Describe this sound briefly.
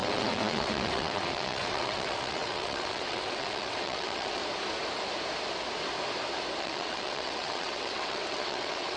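A shallow, fast-flowing forest river rushing steadily over rocks and riffles.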